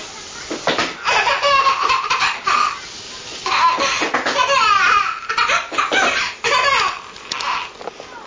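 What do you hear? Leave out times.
A toddler laughing hard: high-pitched belly laughter in repeated fits, broken by short pauses between bouts.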